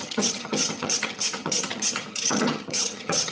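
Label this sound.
screwdriver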